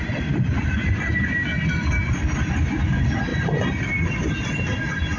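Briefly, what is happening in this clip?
Loaded covered hopper cars of a freight train rolling past: a steady rumble of steel wheels on the rails, with thin high squealing tones coming and going over it.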